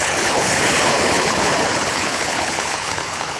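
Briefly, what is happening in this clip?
Steady rain falling and pattering on an open umbrella, with small waves washing onto the sand.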